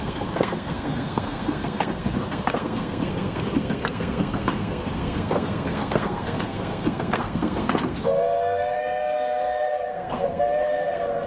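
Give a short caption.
Steam locomotive departing with its carriages: a steady hiss of steam with irregular clicks from the wheels on the track.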